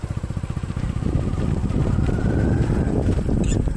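A small engine running close by with a rapid, steady beat, getting louder about one and a half seconds in, with a faint whine rising in pitch in the middle.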